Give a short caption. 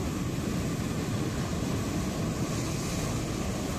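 Ocean waves breaking on the coast in a steady rumbling wash of surf that swells and eases.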